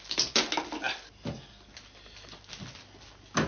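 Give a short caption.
Hand-operated plastic-film heat sealer being worked: several sharp clacks and knocks as its sealing bar is pressed down and released, with plastic film rustling in between.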